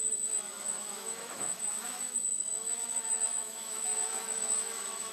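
Micro quadcopter's four small brushless motors (Turnigy 1811 2900kv) spinning 5030 propellers in flight, a buzzing drone whose pitch keeps rising and falling as the throttle is worked to hold and move the craft, with a steady high whine above it.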